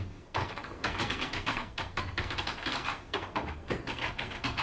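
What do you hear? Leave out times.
Typing on a computer keyboard: a fast, irregular run of key clicks with a few heavier strokes. It starts suddenly from silence.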